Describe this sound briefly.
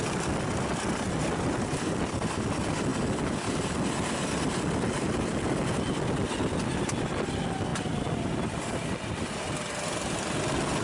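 Kart engine running hard on track, its pitch rising and falling over and over as it accelerates and lifts through corners.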